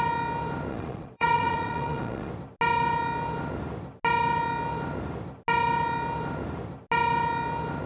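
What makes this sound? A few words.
chime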